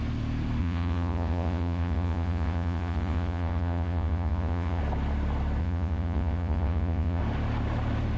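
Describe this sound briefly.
BMW R1200GS Adventure's boxer-twin engine running steadily at low revs as the motorcycle rolls slowly over a gravel track.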